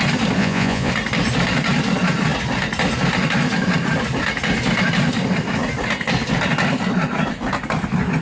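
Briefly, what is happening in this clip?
An electric commuter train (KRL) running past at close range: steady running noise with wheels clattering over the rail joints.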